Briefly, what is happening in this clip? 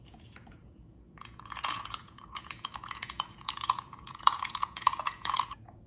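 Milk tea poured from a glass pitcher over ice cubes and tapioca pearls in a glass tumbler.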